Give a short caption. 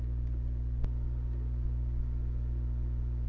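Steady low electrical hum in the recording.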